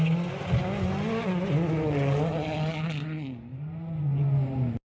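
Rally car engine revving hard, its pitch rising and falling through gear changes as the car slides through the stage, with tyre noise. It fades after about three and a half seconds, revs briefly once more, and cuts out abruptly near the end.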